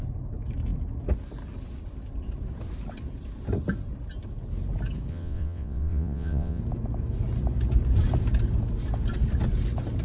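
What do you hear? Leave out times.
Toyota 4Runner crawling along a rutted dirt trail, heard from inside the cabin: a steady low rumble of engine and tyres, with scattered knocks and clicks as the truck works over the ruts.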